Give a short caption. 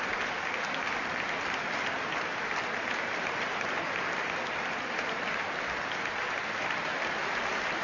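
A large concert-hall audience applauding: a dense, steady wash of clapping.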